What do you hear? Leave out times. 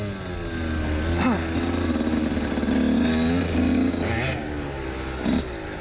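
Husqvarna WR 125 two-stroke enduro motorcycle ridden along a rough trail, the engine note rising and falling with the throttle, with occasional sharp knocks.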